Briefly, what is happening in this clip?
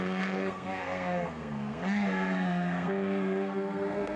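Peugeot 106 rally cars' four-cylinder engines revving hard through hairpin bends, one car after another. The pitch climbs through the gears and drops on each lift-off and downshift, with tyres squealing in the turns.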